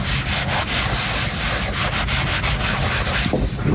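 A mini iron sliding back and forth over a folded t-shirt hem: a faint, scratchy rubbing of the soleplate on the fabric as the fold is pressed flat.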